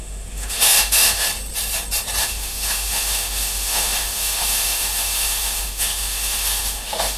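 Milk pouring from a cut plastic milk packet into a lightly heated steel pot: a steady splashing hiss that starts about a second in, with a couple of louder splashes as the stream first hits.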